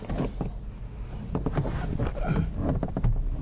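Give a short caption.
Irregular knocks, clicks and scraping from a car's front seat being shifted and worked loose inside the cabin.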